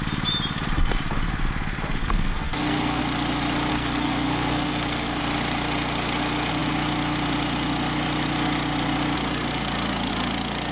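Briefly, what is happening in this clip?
Woodland Mills HM122 portable bandsaw mill running, its small gasoline engine driving the band blade through a cedar log.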